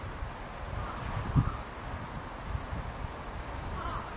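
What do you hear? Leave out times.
Short bird calls repeated several times, over a steady background hiss.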